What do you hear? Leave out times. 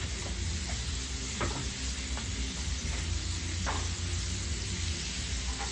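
Pork tenderloins sizzling in hot oil on a Blackstone flat-top griddle: a steady frying hiss with a few faint pops.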